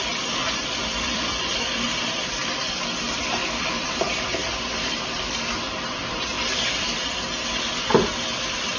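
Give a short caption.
Water running steadily from a kitchen tap into a sink.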